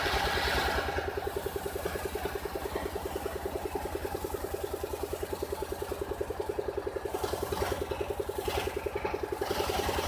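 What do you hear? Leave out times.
The engine of a mobile circular-saw rig runs steadily with a fast, even pulse while the saw blade rips lengthwise through a log with a hissing rasp. The cutting noise comes and goes.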